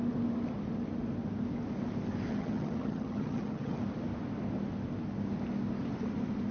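Outboard engines of a center-console boat running steadily, a drone in two close pitches, over a loud rush of water.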